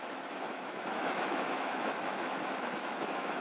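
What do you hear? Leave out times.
Honda ST1100 touring motorcycle cruising at freeway speed.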